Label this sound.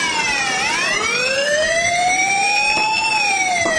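siren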